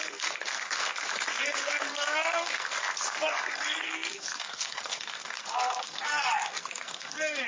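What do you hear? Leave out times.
A crowd snapping their fingers together, a dense, even patter of clicks made to imitate falling rain, with voices over it.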